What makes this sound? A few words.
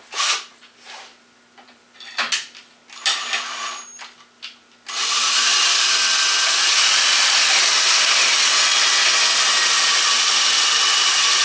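cordless drill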